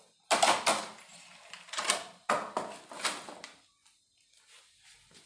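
Plastic packaging crinkling and rustling in three loud bursts as it is pulled off a new carbon surf-casting rod, followed by faint handling of the rod.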